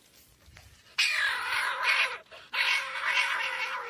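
A cornered marbled polecat screeching and hissing in defensive threat, two long harsh calls, the first about a second in and the second running through the last second.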